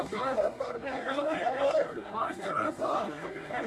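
Several voices talking and calling out at once: chatter from a crowd of spectators.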